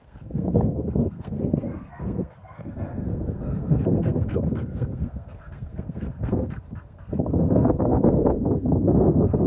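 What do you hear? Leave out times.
Dogs playing rough together, making dog vocal sounds on and off.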